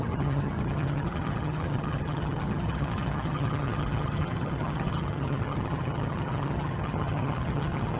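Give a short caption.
A small yacht's inboard engine running steadily at low speed while motoring through a moorings, heard from aboard.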